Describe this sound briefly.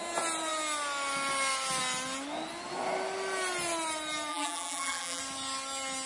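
Handheld die grinder with a small mounted point grinding metal inside a bore. It gives a high whine that sags in pitch as it is pressed into the work and rises again when eased off, several times over, with a grinding hiss.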